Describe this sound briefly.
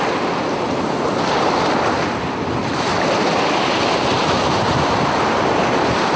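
Ocean waves washing steadily.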